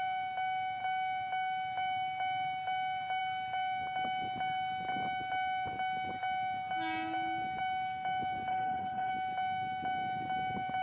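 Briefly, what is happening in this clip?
Level-crossing warning bell ringing steadily in quick repeats as a KRL commuter electric train approaches.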